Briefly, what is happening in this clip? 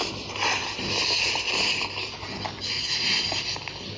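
Fingers crushing and crumbling balls of pink-dyed compressed baking soda: a dry, gritty crunching made of many small crackles, with the powder scraped and rubbed against a hard tabletop.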